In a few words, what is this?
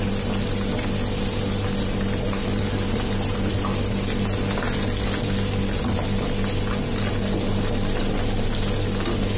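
frying fish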